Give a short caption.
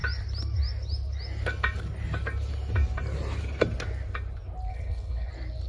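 Scattered metallic clicks and clanks from handling the crank and fittings of an old stationary pump engine that is not running.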